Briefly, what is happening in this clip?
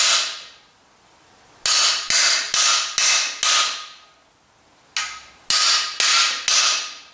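Hammer blows on a cam bearing installer's driver bar, driving a new cam bearing into the cam bore of a Vortec 4.3 V6 block.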